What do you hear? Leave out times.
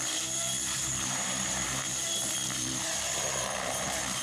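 Avant Aurora 90 electric radio-control helicopter flying hard low maneuvers: its electric motor gives a steady high whine over the whir of the spinning rotor blades.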